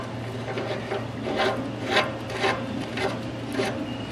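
Castle nut being spun by hand onto the greasy threaded spindle of a Dexter 3500 lb trailer axle hub, metal threads scraping in short strokes about twice a second.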